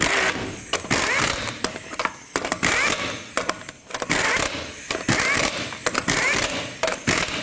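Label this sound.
impact wrench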